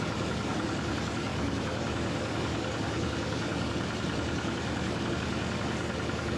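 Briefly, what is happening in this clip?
Small stationary engine running steadily, driving a coffee-processing machine as dried coffee beans are fed into its hopper.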